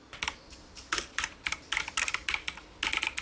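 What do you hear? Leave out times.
Typing on a computer keyboard.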